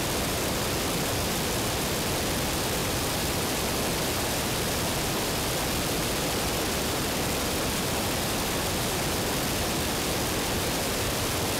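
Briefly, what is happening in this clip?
Loud, steady rush of slipstream wind and engine noise from an Aeronca Chief light plane in cruising flight, picked up by a camera mounted outside on the fuselage, so the wind noise buries any clear engine tone.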